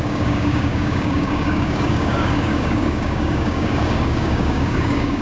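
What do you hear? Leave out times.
Engines of a 2000 Sea Ray 510 Sundancer express cruiser running at slow harbor speed: a steady, even low rumble with the wash of water around the hull.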